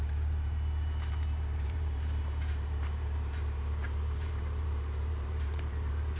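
Convertible car's engine idling steadily, with a loud low hum, while its soft-top mechanism folds the roof back. Light clicks from the mechanism come every half second or so, and a faint whine joins about two seconds in.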